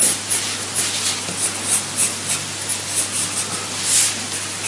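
Pencil scratching across drawing paper in quick, faint sketching strokes, with one louder stroke about four seconds in.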